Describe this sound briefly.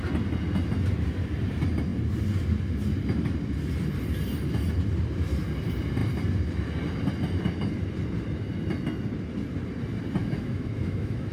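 Container wagons of a long freight train rolling past on the track: a steady rumble of wheels on rail, with scattered clicks and clacks from the wheels.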